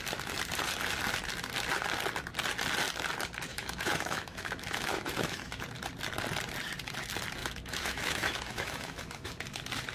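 Small plastic zip-lock bags of diamond-painting drills crinkling as they are handled and turned over, a continual irregular crackle of plastic.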